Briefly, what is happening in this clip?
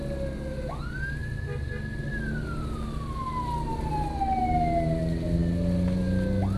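Emergency siren wailing in a repeating cycle.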